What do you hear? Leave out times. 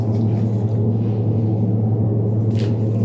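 A steady low hum runs throughout.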